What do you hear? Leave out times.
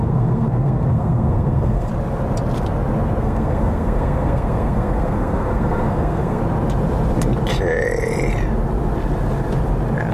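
Steady road and engine noise of a moving car heard from inside the cabin, a continuous low hum and rumble.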